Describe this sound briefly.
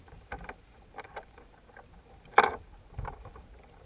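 Cabin cruiser underway, heard from a GoPro mounted on its flybridge: a low rumble with a faint steady hum, broken by irregular sharp knocks and thumps.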